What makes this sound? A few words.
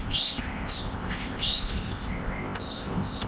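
bird chirps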